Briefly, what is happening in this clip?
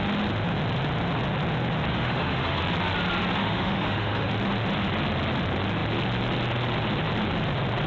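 Several stock car engines running hard on a dirt track, their pitch rising and falling as the cars accelerate and lift off, over a steady rushing noise.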